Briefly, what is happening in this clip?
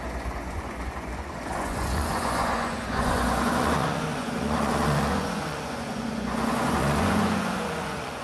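Leyland six-cylinder diesel engine of a vintage London double-decker bus idling.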